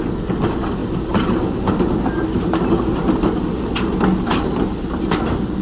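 Empty railroad gondola cars rolling slowly over a gap in the rail: a steady low rumble with irregular sharp clacks and knocks from the wheels and trucks.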